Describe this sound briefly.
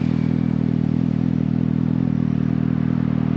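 Suzuki GSX-S750 inline-four with an Akrapovic slip-on exhaust.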